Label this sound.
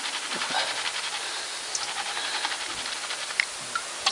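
gold pan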